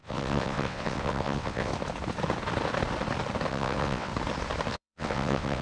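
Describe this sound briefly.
Rain falling on a tarp overhead: a dense, steady patter of many small drop taps.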